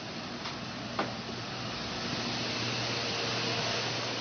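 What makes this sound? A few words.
factory machinery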